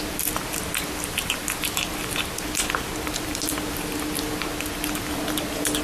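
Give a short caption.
Two-month-old kitten chewing wet cat food from a bowl: faint, quiet smacking and many small sharp clicks.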